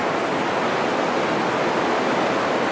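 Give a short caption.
Surf breaking and washing up a sandy beach.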